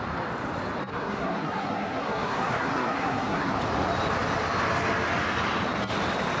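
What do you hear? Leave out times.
Steady road traffic noise from passing vehicles, with indistinct voices mixed in.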